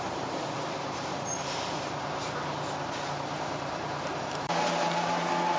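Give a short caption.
The Detroit Diesel 6V71N two-stroke diesel engine of a GM New Look bus running steadily under way, heard inside the passenger cabin.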